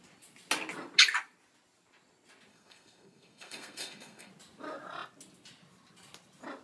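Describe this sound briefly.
African grey parrots calling in short, harsh bursts.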